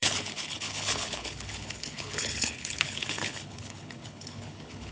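Crinkly rustling with many small irregular clicks as crushed biscuit crumbs are handled and sprinkled over a frosted cake.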